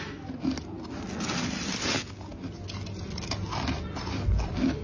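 Flaky freezer frost crunching in a plastic bag: a run of irregular crisp crunches, loudest about two seconds in.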